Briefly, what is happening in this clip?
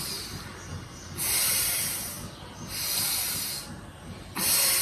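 A woman breathing hard and audibly in time with a yoga shoulder-pulsing exercise.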